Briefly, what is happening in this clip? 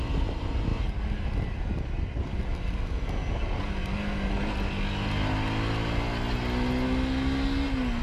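Motorcycle engine running at road speed.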